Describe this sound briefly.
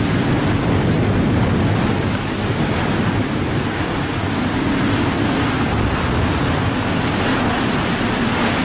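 Sea water rushing past a moving ship's bow, with wind buffeting the microphone: a steady wash of noise.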